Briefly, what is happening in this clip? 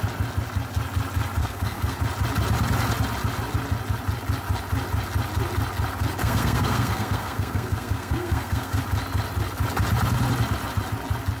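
Royal Enfield Bullet 350cc cast-iron single-cylinder engine running with an even, pulsing beat.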